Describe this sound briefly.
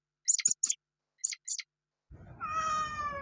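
A few short crisp crunches as a rabbit nibbles a dry leaf.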